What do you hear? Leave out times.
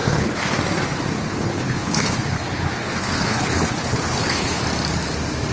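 Road traffic noise with motor vehicle engines running past.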